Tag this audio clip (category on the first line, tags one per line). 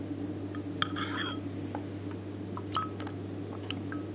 Sound effects > Human sounds and actions
food
soup
eating